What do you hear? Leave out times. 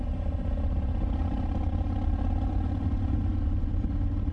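2019 Harley-Davidson Breakout 114's Milwaukee-Eight V-twin running through a Vance & Hines Big Radius exhaust, cruising at a steady speed. A low, steady exhaust note, recorded on board.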